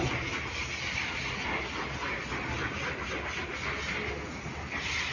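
Pressure-washer wand blasting a flat fan of water onto a concrete floor: a steady, loud hiss of spray with a low hum underneath. The hiss gets louder and brighter about five seconds in.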